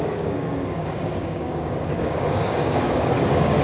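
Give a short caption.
Scania L94UB bus heard from inside the saloon, its engine pulling and ZF automatic gearbox whining with a pitch that climbs as the bus accelerates. The pitch falls and the sound eases off as it slows later on.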